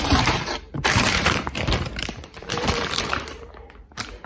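Clear plastic bag crinkling and rustling as it is handled and pulled out of a cardboard box, in irregular crackling bursts that die down about three and a half seconds in, followed by a sharp click near the end.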